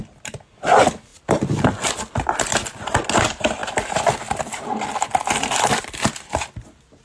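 Crinkling and tearing as a cardboard trading-card blaster box is torn open and its foil card packs are pulled out and rustle in the hand, a dense run of crackles that stops shortly before the end.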